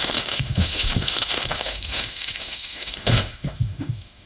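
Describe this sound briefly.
Clear plastic packaging on a magnetic eyelash case being handled and pulled away.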